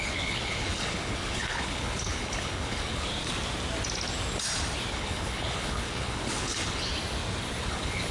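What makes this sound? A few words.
ambience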